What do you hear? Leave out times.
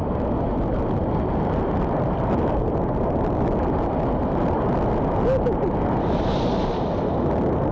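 Loud, steady, muffled rumble of wind buffeting an action camera's microphone mixed with whitewater rushing and fizzing around a surf kayak in broken surf.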